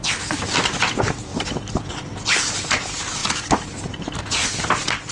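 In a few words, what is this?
book pages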